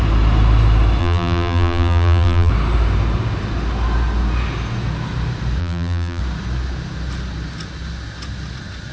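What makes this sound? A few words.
vehicle engine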